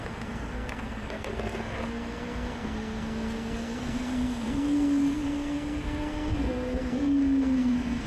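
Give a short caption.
City road traffic.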